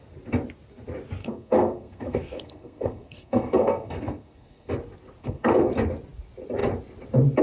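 Washing machine running, the drum tumbling its load with irregular knocks and swishes, about two a second.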